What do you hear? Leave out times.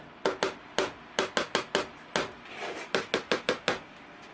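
A large spoon rapped again and again against the rim of a blender jar, knocking off a scoop of sticky peanut butter.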